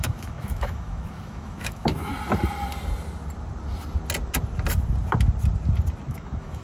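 Metal clicks and clinks of a small wrench and a battery's positive terminal clamp as the clamp is fitted and its nut tightened, with a brief ringing clink about two and a half seconds in, over a low rumble.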